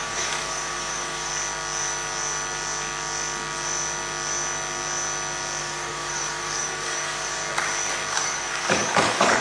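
Steady electrical mains hum, a low drone with many fixed tones, from the hall's audio feed. About eight and a half seconds in, scattered clapping starts.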